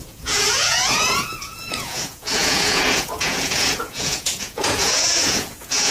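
A faint squeak that rises in pitch over about a second and a half, followed by soft breathy hissing noises.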